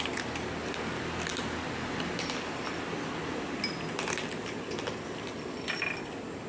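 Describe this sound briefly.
Domestic cats crunching dry kibble: irregular crisp clicks of chewing and of kibble knocking on a glass dish, over a steady low background hum.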